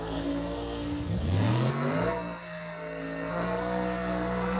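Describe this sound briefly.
Drag-race car engine rumbling low.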